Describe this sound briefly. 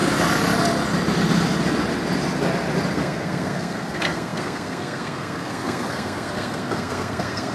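Hot oil sizzling steadily as dough sticks deep-fry in a large wok, mixed with street traffic noise.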